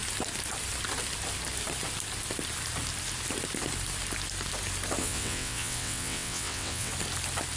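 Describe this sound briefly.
Steady rain falling.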